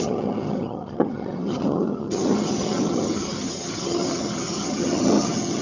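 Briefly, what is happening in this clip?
Aerosol spray paint can spraying enamel paint.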